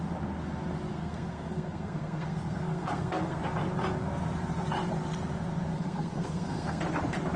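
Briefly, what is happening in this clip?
Tata Hitachi crawler excavator's diesel engine running steadily as it digs.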